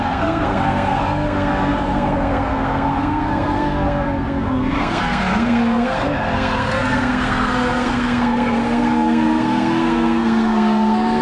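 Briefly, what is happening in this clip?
Nissan 350Z's V6 engine, heard from inside the cabin, held at high revs through a drift, its pitch dipping and climbing again several times as the throttle is worked, with tyres squealing underneath.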